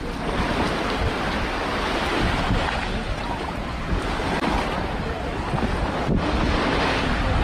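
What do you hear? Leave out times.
Small waves washing onto a sandy shore, with wind on the microphone.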